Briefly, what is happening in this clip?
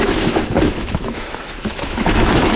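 Riding noise from a Merida eOne-Sixty electric mountain bike on a rough trail: wind buffeting the microphone over a low rumble, with tyres and frame clattering over the ground.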